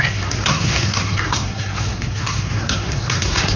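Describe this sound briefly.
Several cats chewing and tearing at a large piece of raw meat, with scattered sharp clicks of biting throughout.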